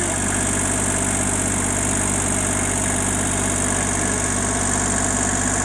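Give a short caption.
Kubota compact tractor's diesel engine running steadily, heard from the operator's seat.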